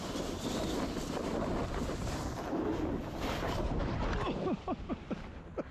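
Wind rushing over the microphone and snow scraping under the rider while descending a groomed ski slope, then a wipeout into the snow about three and a half seconds in. A few short vocal sounds that fall in pitch follow as the rider lies in the snow.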